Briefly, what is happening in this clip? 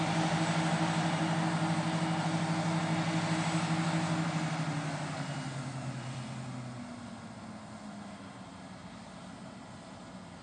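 Heavy diesel engines of a Claas Lexion 460 combine harvester and a Deutz tractor running steadily at working speed while the combine unloads grain into the trailer.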